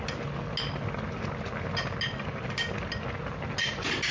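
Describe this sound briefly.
A pan of fish simmering with a steady low hiss.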